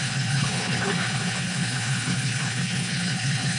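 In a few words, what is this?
heat gun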